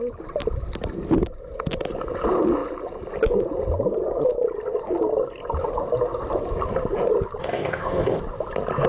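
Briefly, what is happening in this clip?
Sound recorded underwater by a camera in the sea.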